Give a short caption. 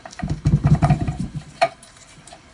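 Scattered clicks and light metallic clinks of hand tools and small parts against the cast-metal housing of an old bench grinder as it is taken apart.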